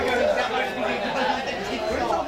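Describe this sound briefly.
Continuous overlapping chatter of several people talking at once near the microphone, with no single voice standing out. Irregular low rumbles sit underneath.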